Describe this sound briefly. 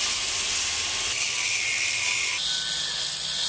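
Belt grinder running with a rough cast brass piece pressed against its sanding belt: a steady abrasive hiss over the motor's hum. The sound changes abruptly several times as the clips cut.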